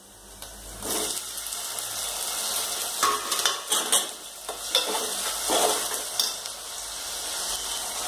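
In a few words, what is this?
kitchen utensils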